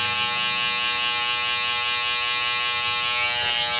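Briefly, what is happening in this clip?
Andis GTX-EXO cordless hair trimmer running with a steady electric hum as its blade cuts hair.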